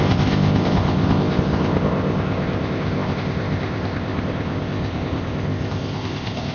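Heavy engine of wheat-harvesting machinery running steadily at a constant pitch, with a loud low hum.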